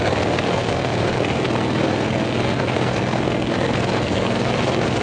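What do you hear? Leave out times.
Motorcycle engine running steadily at a constant road speed, heard from the handlebars, with wind rushing past the microphone.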